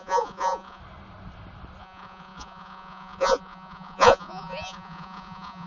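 Dog barking: three quick barks at the start, then two single barks later, the last followed by a short whine.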